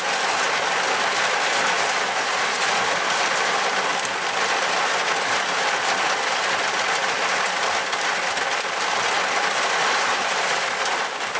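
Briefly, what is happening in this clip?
Heavy thunderstorm downpour: a dense, steady hiss and patter of rain.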